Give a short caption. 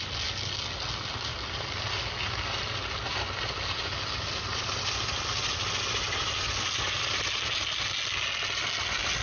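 Homemade tracked robot on snowblower tracks, driven by wheelchair motors, towing a spiked lawn aerator roller over bare soil: a steady motor whine with the clatter of the tracks and aerator spikes.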